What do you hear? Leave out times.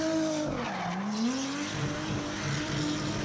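Drift car engine revving hard, its pitch climbing and dropping again and again as the throttle is worked through the slides, with the tyres squealing and skidding.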